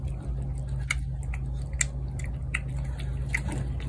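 A feral cat chewing wet cat food from a plate, heard as soft, irregular wet clicks over a steady low hum.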